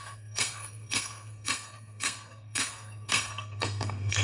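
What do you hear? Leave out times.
Hammer blows on a handled hot-cut chisel set on a glowing steel bar over the anvil.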